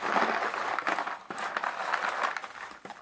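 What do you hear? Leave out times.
A dog foraging in a cardboard yogurt-cup tray: on-and-off rustling and crinkling of the cardboard as it sniffs and noses dry treats out of the cups.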